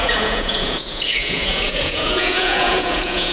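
Basketball game sounds in an echoing sports hall: the ball bouncing on the wooden court, short high squeaks from sneakers, and players' voices.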